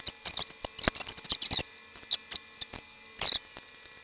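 Irregular computer-mouse button clicks, short and sharp, some in quick pairs and clusters.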